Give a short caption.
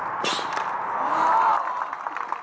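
Tennis ball struck back and forth by rackets during rallies: sharp pocks at uneven intervals over a steady hiss of outdoor court ambience.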